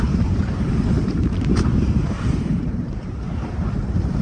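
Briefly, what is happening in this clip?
Strong wind buffeting the microphone on the deck of a Contessa 26 sailboat in rough seas, with waves rushing past the hull.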